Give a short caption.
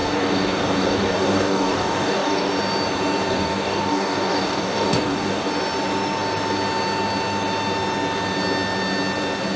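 Aircraft turbine engines running steadily on the ground, an even whine carrying several steady tones.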